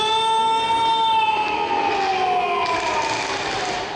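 A single long, loud horn-like call, held for nearly four seconds and sinking slowly in pitch in its second half, as a yosakoi dance team's performance begins.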